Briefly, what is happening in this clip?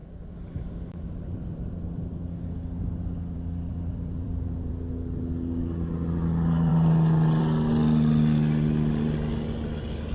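Road traffic: a steady low engine hum and the noise of passing cars.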